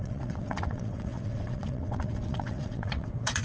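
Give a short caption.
Tempura batter being mixed in a stainless steel bowl: chopsticks clicking and scraping against the metal, with scattered clinks and two short splashy bursts of liquid being poured, over a steady low hum.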